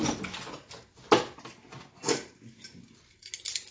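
Small tools and parts being handled on a tabletop: several sharp knocks and clatters as things are picked up and put down. The loudest come about a second and a third and two and a third seconds in, with a quick run of light clicks near the end.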